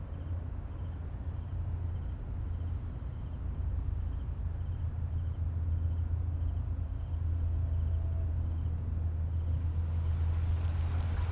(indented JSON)
{
  "title": "竹圍, Tamsui Dist., New Taipei City - Next to the track",
  "date": "2012-04-19 20:01:00",
  "description": "Next track, Traveling by train, Water sound\nBinaural recordings\nSony PCM D50 + Soundman OKM II",
  "latitude": "25.14",
  "longitude": "121.46",
  "altitude": "5",
  "timezone": "Asia/Taipei"
}